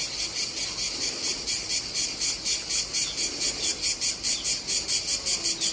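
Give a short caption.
Crickets chirping in a steady chorus of high, evenly repeated pulses.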